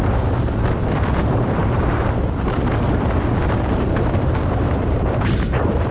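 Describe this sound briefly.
Wind buffeting hard on the microphone over the TVS Ntorq 125 Race XP scooter's single-cylinder engine running at high speed under steady throttle, about 80 to 96 km/h. The rumble is loud and continuous throughout.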